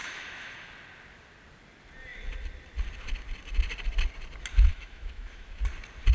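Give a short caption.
Badminton rally.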